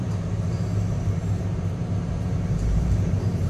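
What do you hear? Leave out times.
Steady low mechanical hum.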